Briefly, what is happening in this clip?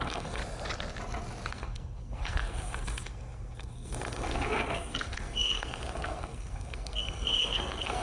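Spiked porcupine roller back-rolling through wet, freshly poured MMA resin flooring: a faint, sticky crackling patter.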